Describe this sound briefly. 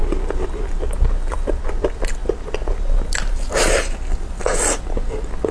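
Close-miked eating of a soft cream-filled durian pastry: bites and wet chewing.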